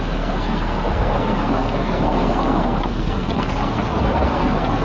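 Steady hiss of wind and water at the edge of a flooded plain, with a few faint clicks.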